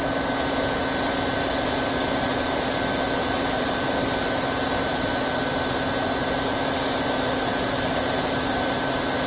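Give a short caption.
The motors and propellers of a twin-engine FPV model airplane in flight make a steady drone.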